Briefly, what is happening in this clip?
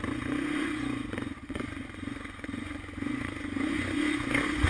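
Honda 400EX ATV's single-cylinder four-stroke engine running under throttle on a trail.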